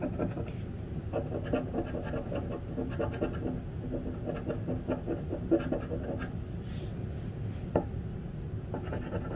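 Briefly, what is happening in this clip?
Metal tool scraping the coating off a scratch-off lottery ticket.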